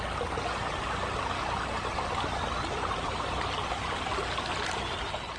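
Steady rushing noise with faint crackles and a low rumble, fading out near the end.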